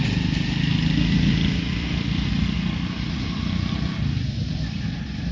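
Low rumble of a motor vehicle, likely a motorcycle, running steadily, swelling about a second or two in and then easing off.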